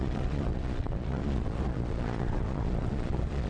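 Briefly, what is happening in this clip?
Steady, heavy wind noise buffeting the microphone of a motorcycle riding at road speed.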